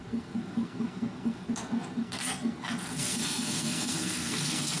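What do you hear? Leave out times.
Dishes and utensils clattering at a kitchen sink, with several sharp knocks and a run of quick soft taps.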